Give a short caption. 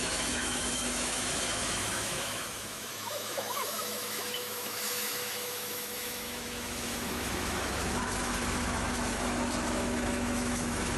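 Steady hissing machine noise in a steel fabrication shed, with a low hum underneath.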